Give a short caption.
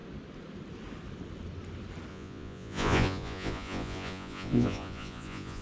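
Wind rumbling on the microphone.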